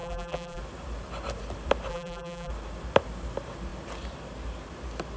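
Stylus tapping and scratching on a tablet screen during handwriting: a few short, sharp taps, the loudest about three seconds in, over a faint steady low hum.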